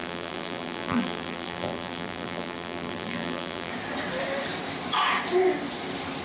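Shower spray running steadily onto a small child in a tiled stall, a continuous hiss of water. About four and a half seconds in comes one brief, loud burst of noise.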